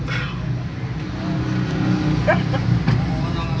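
A motor vehicle engine running with a steady low hum that gradually grows louder. A man starts speaking right at the end.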